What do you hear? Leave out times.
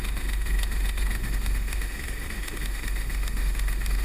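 Backpack paramotor engine running steadily, with a heavy low rumble on the helmet camera's microphone.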